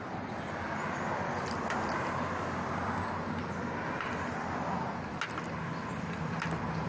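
Steady hum of passing road traffic with about five sharp, irregular clicks and taps, as of parts being handled and snapped into place during work on a car's quarter window.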